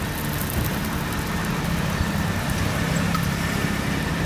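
A steady low engine hum, like an idling motor, with a few faint ticks over it.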